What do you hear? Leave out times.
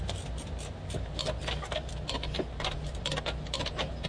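Ratchet wrench clicking in short bursts, with metallic clinks of the socket, as the lug nuts on a truck's front wheel are tightened by hand after the wheel is refitted.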